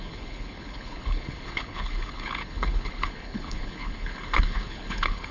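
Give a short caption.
Footsteps crunching over snow, irregular steps and knocks over a steady low rumble.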